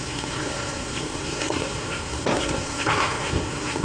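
Ribeye steaks sizzling on a hot grill grate: a steady hiss broken by several sharp pops and crackles, the loudest about two and a half and four seconds in.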